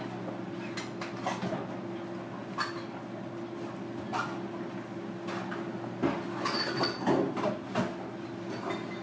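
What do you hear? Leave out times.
Kitchen knife knocking and clicking on a plastic cutting board as it cuts raw abalone, in short irregular strokes. A steady low hum runs underneath.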